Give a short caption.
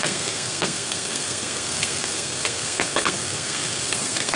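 Scattered light clicks and a few louder knocks and rustles of food prep by hand on a camp table, as ingredients are added to a bowl and a knife is set down.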